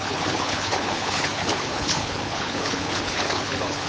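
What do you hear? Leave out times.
Steady rushing outdoor noise with faint voices underneath.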